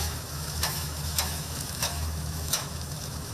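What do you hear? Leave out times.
Food sizzling as it fries.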